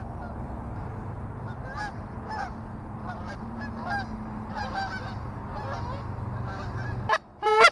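Geese honking in flight: faint scattered honks over a steady low background hum, then a run of loud, close, sharp honks in quick succession near the end.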